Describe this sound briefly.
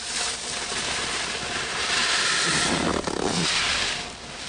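A soaked sponge full of blue Ty-D-Bol toilet-cleaner solution being squeezed, squelching wetly as the liquid runs out.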